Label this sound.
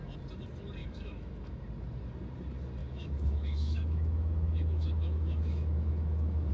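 car interior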